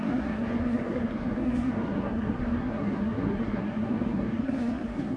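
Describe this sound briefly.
Tram running, heard from inside the saloon: a loud, steady rumble of wheels on rail and running gear.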